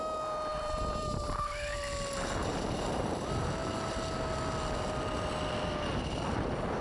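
Zip-line trolley pulleys running along the steel cable with a steady whine whose pitch sags slowly, cutting out once for about a second near the middle. Wind rushes across the microphone throughout.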